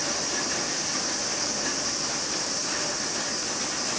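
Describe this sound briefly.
A steady high-pitched hiss that runs on evenly without a break.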